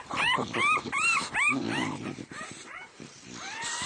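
Newborn English Bulldog puppy squealing: a quick run of short, high cries that rise and fall in the first second and a half, a low grunt about halfway through, and one longer cry near the end.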